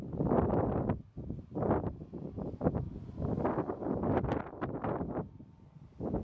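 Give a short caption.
Wind buffeting the microphone in irregular gusts.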